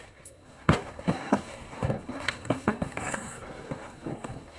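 Irregular hard-plastic knocks and taps, about a dozen, from a baby in a plastic baby walker handling its toy tray and bumping about. The loudest knock comes a little under a second in, and they thin out near the end.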